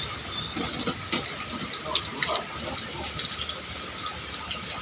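Water trickling and dripping from a lifted fine-mesh net back into a fish pond, with small splashes and drips, busiest in the first few seconds.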